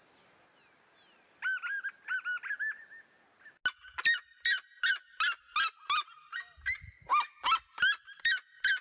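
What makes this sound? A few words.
birds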